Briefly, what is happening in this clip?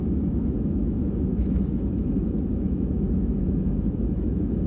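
Cabin noise inside an Airbus A320-200 taxiing: a steady low rumble from the jet engines and the rolling gear, with a few faint clicks or knocks scattered through it.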